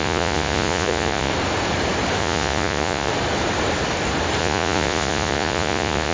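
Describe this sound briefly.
Steady rushing of flowing river water.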